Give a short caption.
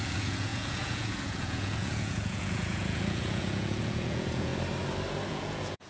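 Motorcycle engines running loudly.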